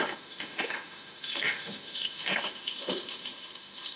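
Steak frying in oil under the lid of a wok: a steady sizzle with irregular crackles and pops, and a few sharper clicks, the loudest a little under two seconds in.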